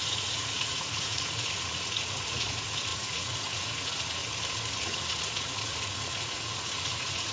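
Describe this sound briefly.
Two pork neck chops frying in oil, freshly laid into the pan and sizzling steadily, easing off slightly as it goes on.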